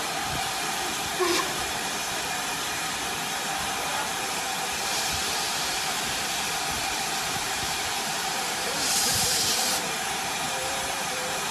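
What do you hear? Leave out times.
LMS Black 5 steam locomotive hissing steadily as steam escapes from around its cylinders.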